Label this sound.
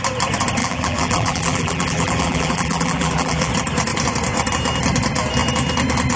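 motorcycle engine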